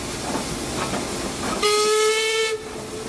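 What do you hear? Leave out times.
Saddle-tank steam locomotive moving off.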